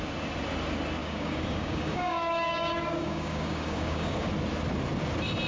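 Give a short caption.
An electric passenger train hauling double-decker coaches approaches, its rumble growing steadily louder.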